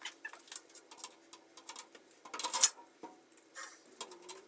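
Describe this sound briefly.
Scattered clinks, knocks and scrapes of aluminum angle stock and tools being handled.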